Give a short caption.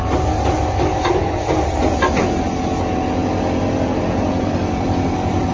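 A machine or engine running steadily, with a few short metallic knocks.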